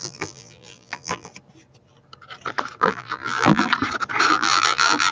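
Close handling noise: a few soft clicks and scratches, then from about halfway a dense, scratchy rubbing that gets loud, as hands or paper rub right against the recording device.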